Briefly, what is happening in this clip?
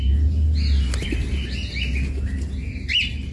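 Cockatiels chirping and fluttering their wings as they fly to and land on a raised hand.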